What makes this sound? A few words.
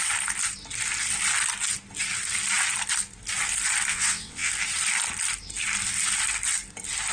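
hand mixing food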